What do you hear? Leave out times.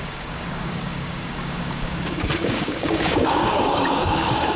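A steady low motor hum.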